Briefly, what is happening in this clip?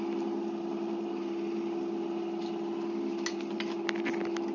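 Induction cooktop humming steadily under a pan of simmering water.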